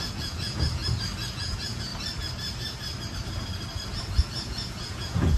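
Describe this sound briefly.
Steady outdoor chirping in a garden: small high chirps repeated quickly and evenly, with a few dull low thumps and rustles close to the microphone.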